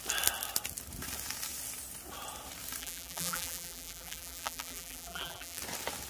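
Hanwoo beef slices sizzling on a wire mesh grill over hot charcoal, a steady hiss with scattered sharp crackles.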